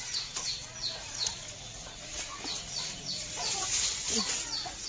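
Chickens clucking softly among quick high, falling chirps repeated two or three times a second.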